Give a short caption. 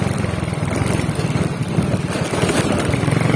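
Small motorcycle engine running while riding along a rough dirt road, its note rising and falling a few times with the throttle. A steady rush of road and wind noise runs underneath.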